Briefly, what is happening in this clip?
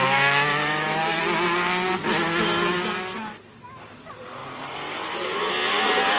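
Alfa Romeo 155 V6 TI racing car's V6 engine revving hard, the pitch climbing and falling again and again through throttle blips and gear changes.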